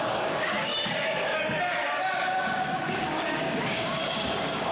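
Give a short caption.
A basketball being dribbled on a hardwood gym floor, with short high squeaks of sneakers from running players. Voices shout and call throughout, echoing in the large hall.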